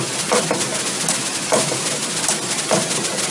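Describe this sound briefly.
Homemade acrylic low-temperature-differential Stirling engine running on a candle's heat, its moving parts clicking faintly and regularly.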